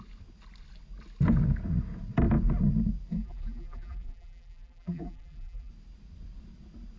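A small hooked sea trout splashing at the side of a plastic kayak and knocking against its hull, with two loud splashes about a second apart near the start and a smaller one about four and a half seconds in.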